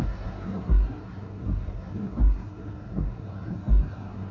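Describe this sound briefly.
Car windshield wipers sweeping at a steady pace.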